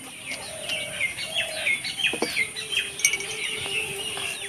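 Small birds chirping outdoors: many short, quick calls overlapping one another. A faint steady hum joins about halfway through.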